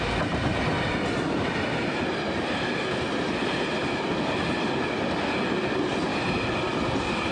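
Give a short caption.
A freight train rolling past at close range.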